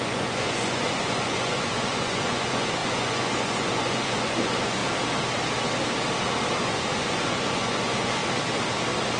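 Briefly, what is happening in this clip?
Steady room noise.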